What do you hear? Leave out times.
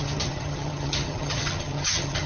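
Rubik's cube being turned quickly mid-solve.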